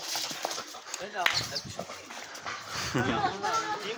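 A pit bull whining excitedly during play: a short rising whine about one and a half seconds in, then a wavering run of whines near the end, over scattered taps and scuffs on the court.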